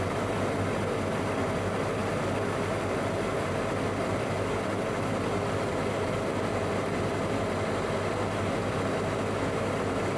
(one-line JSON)
{"title": "Place Victor Hugo, Toulouse, France - Cold Chamber", "date": "2021-05-02 11:12:00", "description": "Cold Chamber Motor Engine\nCaptation : Zoom H4n4", "latitude": "43.61", "longitude": "1.45", "altitude": "152", "timezone": "Europe/Paris"}